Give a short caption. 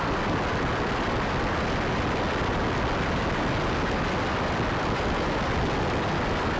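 Supercharged 572-cubic-inch Sainty quad-cam V8 of a ski boat running hard at speed.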